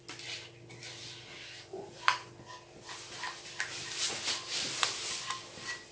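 Silicone spatula scraping thick custard cream out of a coated saucepan into a bowl: soft scraping with a few sharp taps, the loudest about one and a half seconds in.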